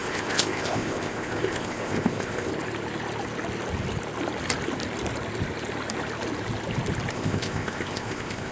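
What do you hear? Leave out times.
Water lapping and trickling against a small boat's hull, steady throughout, with scattered small clicks and taps.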